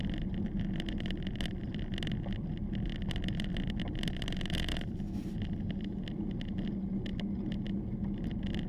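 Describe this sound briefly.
Mountain bike rolling over a gravel forest track: a steady rumble of tyres on gravel, with a constant spatter of small rattles and knocks from the bumps.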